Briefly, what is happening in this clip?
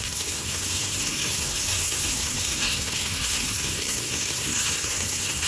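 Sausage pieces sizzling in a frying pan: a steady hiss dotted with many small crackles.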